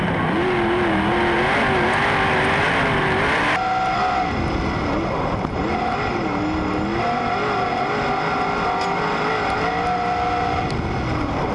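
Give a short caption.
Sprint car engine heard on board at racing speed on a dirt oval, its revs rising and falling in a repeating pattern as the car goes through the turns and down the straights.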